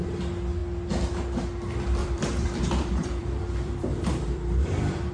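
Packing tape and cardboard on a large box being pulled and scraped in several short rasps as it is opened. Under them is the steady hum and low rumble of an electric fan.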